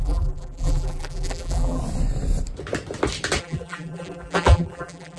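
Cardboard box being torn open by hand, packing tape and flaps pulled with low thumps, then crinkly wrapping rustled and crushed with many sharp crackles from about two and a half seconds in.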